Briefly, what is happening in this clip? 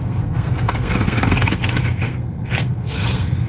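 Box cutter slicing through a cardboard display box along its perforation: faint scraping with a few sharp clicks.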